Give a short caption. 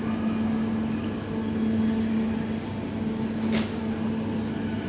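Steady mechanical hum of a supermarket's refrigerated meat cases and air handling.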